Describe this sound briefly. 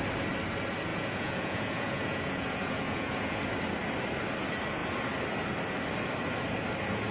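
Hydro turbine and generator running in a powerhouse.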